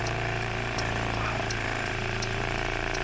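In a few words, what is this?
scooter engine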